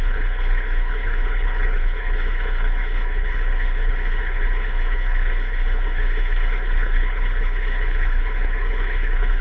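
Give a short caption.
Yamaha FJ-09's inline three-cylinder engine idling steadily, heard close up from the bike's own tail.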